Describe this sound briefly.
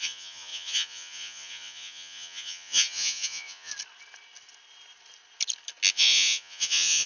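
Workshop handling noises.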